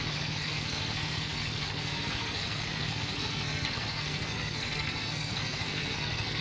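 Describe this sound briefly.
Large band sawmill running steadily as its blade cuts lengthwise through a slab of teak, a constant motor hum under the hiss of the cut.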